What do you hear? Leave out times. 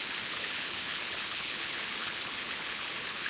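Steady, unbroken rush of water, an even hiss weighted toward the high end, with no single splashes or changes.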